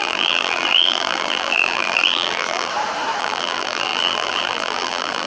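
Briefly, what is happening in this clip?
Common hill myna calling.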